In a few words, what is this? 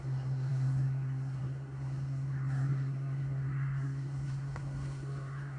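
crow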